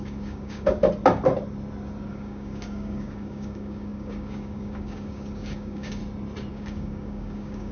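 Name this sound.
tool clatter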